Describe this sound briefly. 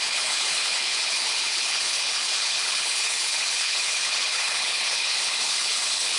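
Airbus A320-232's IAE V2500 turbofan engines running at low taxi thrust as the airliner turns to line up on the runway: a steady high-pitched whine over an even rush of jet noise.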